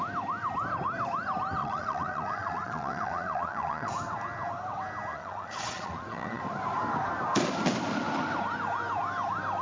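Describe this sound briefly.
Several escort vehicles' sirens sounding together, one in a rapid up-and-down yelp with slower falling wails over it. A few sharp loud bangs cut through.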